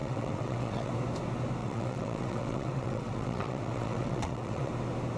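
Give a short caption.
Steady hum and air rush of a fan unit with a constant low drone, and a few faint clicks of a knife against a wooden cutting board.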